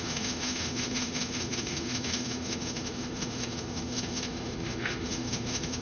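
Seasoning shaken from a spice shaker onto raw chicken wings: fast rattling ticks of the granules, many a second, over a steady low hum.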